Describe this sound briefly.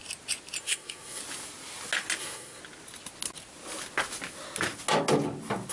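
Ratchet socket wrench clicking in quick runs as transport-lock bolts are undone from a 1988 Wiatka washing machine's cabinet, with scattered metal clinks of the bolts, washers and spacers being handled.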